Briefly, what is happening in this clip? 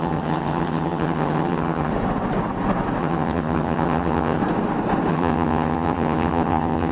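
Engine-driven rice thresher running steadily while threshing, a loud, even mechanical drone with a constant hum.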